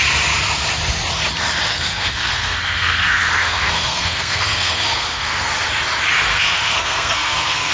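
Water spraying steadily from a garden hose's pistol-grip nozzle onto a shampooed dog's wet coat, a continuous hiss that briefly drops off near the end.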